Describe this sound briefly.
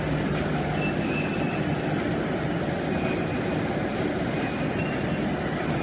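Pet biscuit production-line machinery running steadily, with its curved conveyor belts and their gear motors: a dense mechanical din over a low hum, with faint short high squeaks now and then.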